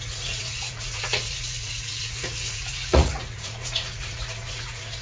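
Water running steadily from a kitchen tap, shut off near the end, with one thump about two and a half seconds in.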